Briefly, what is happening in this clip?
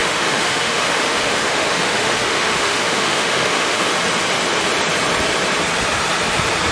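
A small waterfall pouring over a rock ledge into a pool: a steady rushing and splashing of falling water.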